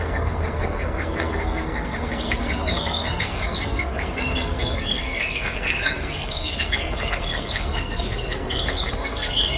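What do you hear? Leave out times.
Great spotted woodpecker nestlings begging inside the nest hole: a fast, steady ticking chatter.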